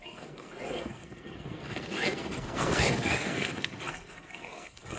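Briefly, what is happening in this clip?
HoBao Hyper MT Plus II brushless electric RC monster truck driving hard over a dirt track, its motor and drivetrain whining as the tires churn and throw dirt and gravel. It comes and goes in four louder passes, with quieter stretches between.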